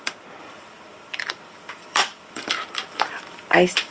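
Light plastic clicks and taps from handling a small ink pad and a clear acrylic MISTI stamping tool, with one sharp click about two seconds in.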